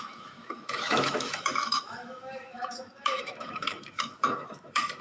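Metal spoon stirring boiled chickpeas into masala in a steel pot, scraping and clinking sharply against the pot's sides several times, with a longer scrape about a second in.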